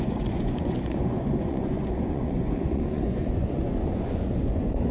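Steady low rumble of wind buffeting the camera microphone. Faint crinkling of a plastic bait bag during the first second.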